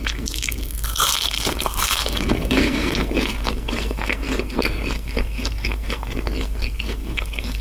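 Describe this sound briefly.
Close-miked biting and chewing of McDonald's cinnamon-sugar donut sticks, crunchy and moist.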